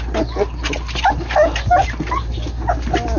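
Young German Shepherd x Belgian Shepherd puppies, about 18 days old, giving short squeaky whimpers, several in a row, with faint clicks between them.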